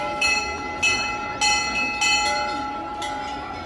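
Metal temple bell struck repeatedly, about five strokes a little over half a second apart, each ringing on with several clear steady tones; the strokes stop about two and a half seconds in and the ringing fades. A crowd murmurs underneath.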